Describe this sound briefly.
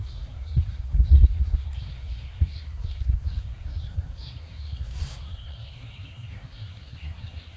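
Small birds chirping in the background, many short quick calls one after another, over a low uneven rumble.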